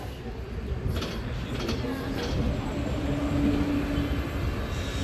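A bus running with a low rumble, with a steady droning note for about two seconds in the middle.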